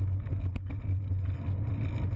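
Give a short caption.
Steady low rumble of wind buffeting and road vibration on a seat-post-mounted GoPro Hero 2 as the bicycle rides over city pavement, with a faint constant high tone above it.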